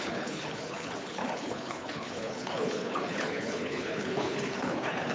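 Low chatter of many people talking at once in a large chamber, with scattered light knocks and clicks from desks, and two sharper knocks near the end.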